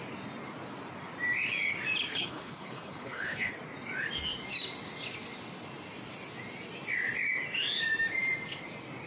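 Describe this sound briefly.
Outdoor ambience recording of small birds chirping in scattered short calls over a steady background hiss.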